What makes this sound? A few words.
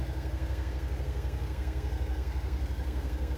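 motorcycle engine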